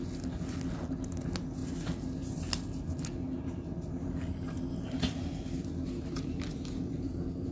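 A few light plastic clicks and taps as a trading card is handled with a clear plastic card holder, over a steady low room hum.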